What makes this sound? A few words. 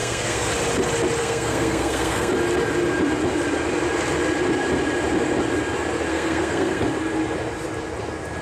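electric train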